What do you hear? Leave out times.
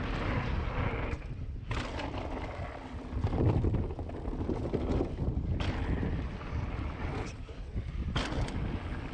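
Mountain bike descending a dirt trail, heard from the rider's action camera.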